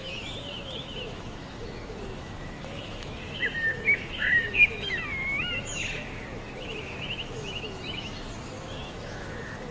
Dartington, Devon, UK - soundcamp2015dartington blackbird in gardens in rain
2 May 2015, 18:31